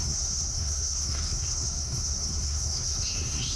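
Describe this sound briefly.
A steady, high-pitched insect chorus of crickets or cicadas buzzing without a break.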